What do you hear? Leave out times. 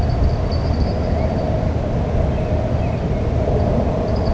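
Outdoor riverside ambience.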